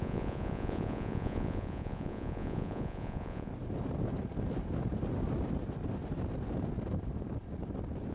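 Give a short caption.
Wind buffeting the microphone on the deck of a moving passenger ferry, a steady low rumble mixed with the rush of the boat through the water.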